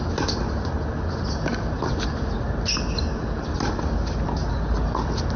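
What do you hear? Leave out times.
Tennis rally on a hard court.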